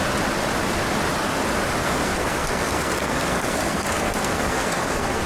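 Small mountain creek running over rocks close by: a steady rush of water, with a few faint ticks in the middle.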